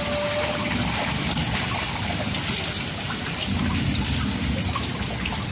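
Steady rain falling into shallow standing floodwater, with scattered small splashes of feet wading through it.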